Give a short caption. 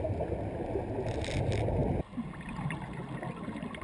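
Underwater sound picked up by a camera in its housing.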